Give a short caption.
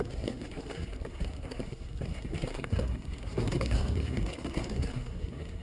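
Downhill mountain bike ridden fast over a rough trail of roots and rocks, heard from a camera on the rider: continuous rattling and knocking of the bike and tyre noise on dirt and stone.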